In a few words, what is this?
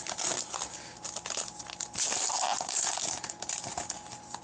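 card pack wrapper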